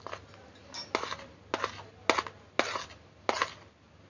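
A plate and the spoons on it clinking and knocking against a steel pan as sliced onions are pushed off the plate into the pan: about six sharp clinks at uneven intervals.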